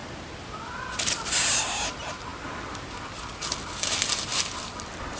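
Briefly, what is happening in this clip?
Dry straw and sandy soil rustling and scratching in several short bursts as a cat paws and digs at a mole's burrow.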